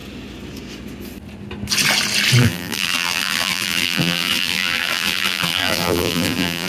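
Broth being poured from a metal stockpot onto a cooler full of ground, seasoned wild-hog boudin meat: a steady splashing pour that starts about one and a half seconds in and tails off near the end.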